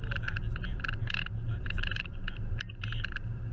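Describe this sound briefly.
Steady engine and road rumble heard inside the cabin of a moving SUV, with many irregular light clicks and rattles over it.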